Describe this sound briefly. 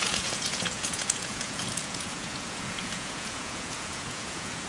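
Open wood fire crackling and popping.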